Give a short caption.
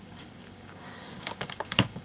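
Light clicks and knocks of a plastic power bank being handled on a cutting mat and a USB plug being pushed into it, in two clusters.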